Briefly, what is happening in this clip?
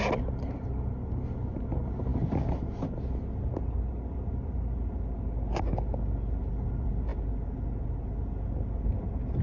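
Vehicle rumbling low inside the cabin while driving on a dirt road.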